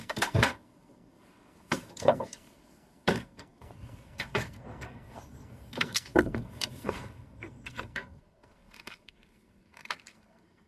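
Split firewood pieces clacking together and metal tongs knocking against wood and the steel fire pit as leftover logs are picked out and stacked, in irregular bursts of a few knocks each, fainter near the end.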